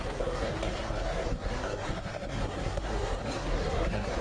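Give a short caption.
Steady rumble and rush of an Amtrak Superliner passenger car running at speed, heard from inside the car, with faint clicks from the wheels on the rails.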